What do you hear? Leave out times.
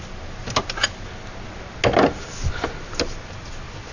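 Scattered metallic clicks and clinks of a socket wrench being fitted and worked on a power steering pump's lower mounting bolt.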